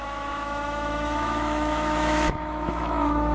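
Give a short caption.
SAB Goblin 770 electric RC helicopter in flight: a steady whine from its motor and spinning rotors, the pitch shifting a little as it manoeuvres.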